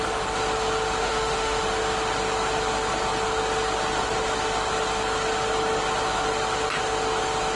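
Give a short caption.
Hot air rework station blowing at 450 °C together with a fume extractor fan: a steady airy hiss with a constant hum, heating the solder on a failed TVS diode on a hard drive's circuit board.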